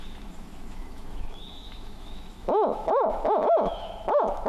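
An owl locator call imitating a barred owl: a series of five quick hoots in the 'who-cooks-for-you' rhythm, each note rising and falling in pitch, starting about two and a half seconds in after a quiet stretch. A turkey hunter's owl call like this is used to shock roosted gobblers into gobbling.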